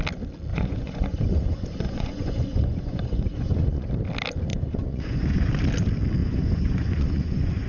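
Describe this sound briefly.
Mountain bike riding fast down a dirt trail: wind buffeting the camera microphone and tyres rolling on dirt.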